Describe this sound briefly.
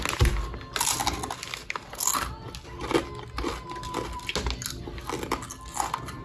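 Plastic Doritos chip bag crinkling and tortilla chips crunching as they are chewed, in short scattered crackles.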